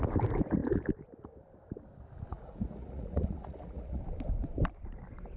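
Water slide splashdown: a loud rush of spray and splashing water that dies away about half a second in, followed by quieter sloshing and scattered splashes as the rider moves through the shallow run-out pool.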